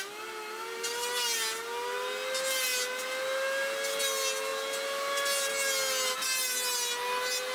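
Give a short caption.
Electric hand planer running and shaving a wooden plank.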